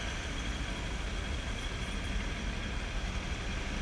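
Motorcycle running steadily at low speed, heard from the rider's seat as an even low rumble.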